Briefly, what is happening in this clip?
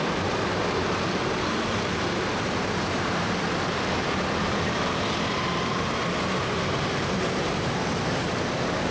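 Heavy traffic of many motor scooters passing at close range: a steady mass of small engines running, with single scooters' engine notes rising and falling as they go by.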